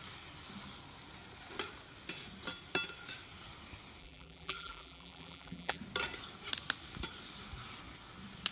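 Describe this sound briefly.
Chicken pieces frying in a metal kadai with a low sizzle, while a metal spatula stirs them with irregular scrapes and clinks against the pan.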